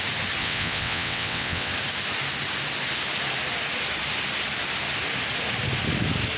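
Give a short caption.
Heavy monsoon downpour: a steady, dense hiss of rain pouring onto grass, road and trees.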